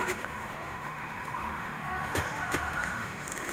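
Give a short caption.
A hand scooping seeds and stringy pulp out of a hollowed pumpkin: faint irregular scraping and rustling.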